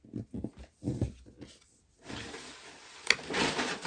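Soft low puffs for about two seconds, then the rustle and crinkle of a foil booster pack and a stack of trading cards being handled, with two sharp snaps.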